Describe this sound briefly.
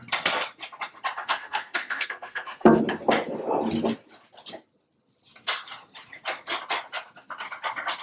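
A dog panting rapidly and close by, in three bouts of quick, even breaths with short pauses between them.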